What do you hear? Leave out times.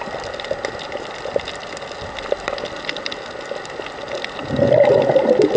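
Underwater ambience heard through a camera's waterproof housing.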